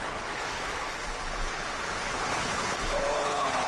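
Steady wash of sea surf on a shore. A faint, wavering tone that falls slightly in pitch comes in about three seconds in.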